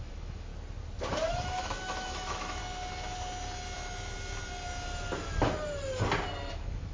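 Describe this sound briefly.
Electric-hydraulic pump motor of a Fisher XLS expandable-wing snowplow whining as the plow wings extend.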